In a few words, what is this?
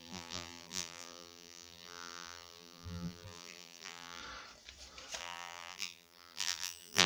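jigsaw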